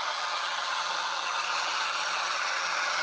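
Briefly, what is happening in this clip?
Bachmann OO-gauge Class 55 Deltic model's factory-fitted LokSound V3.5 decoder playing Napier Deltic diesel engine sound through its small speaker, mixed with the model's motor and wheels running on the track. It grows steadily louder as the locomotive approaches.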